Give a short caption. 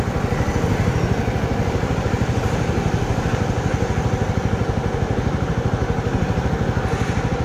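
Steady engine and pump noise from fire engines at work, with voices in the background.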